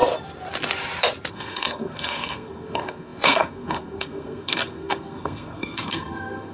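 Small hardwood toy parts clicking and knocking as they are handled and set down on a wooden workbench: scattered light wood-on-wood clicks, the sharpest a little past three seconds in and two more close together near six seconds.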